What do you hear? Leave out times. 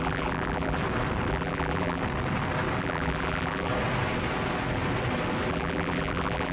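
Steady wind noise buffeting a phone microphone on a moving motorcycle, with the bike's engine running underneath as a steady hum.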